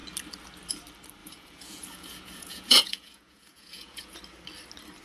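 Knife and fork clinking and scraping against a ceramic plate while steak is cut, with scattered light taps and one sharp clink about three seconds in.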